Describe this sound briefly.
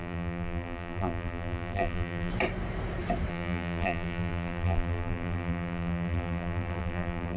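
Kitchen knife chopping garlic on a wooden cutting board.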